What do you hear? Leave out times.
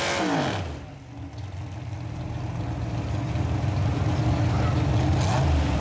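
Pulling tractor's engine at full throttle during a pull.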